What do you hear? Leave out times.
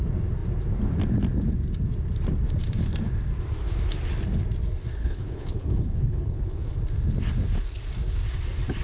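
Wind buffeting the microphone of a camera riding on a moving bicycle: a loud, steady low rumble, with scattered light clicks and rattles from the bicycle rolling along a sand-strewn paved path.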